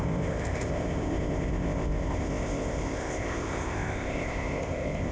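Motorcycle engine running steadily at riding speed, a constant low hum under heavy wind and road noise.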